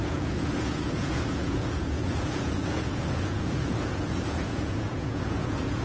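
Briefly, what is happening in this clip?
Express passenger train running at speed, heard at an open coach door: a loud, steady rush of wind mixed with the rumble of wheels on the rails.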